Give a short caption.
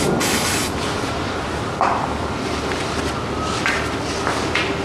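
Metal hand tools clinking and rattling against the sway bar bracket bolts under the car, in scattered bursts.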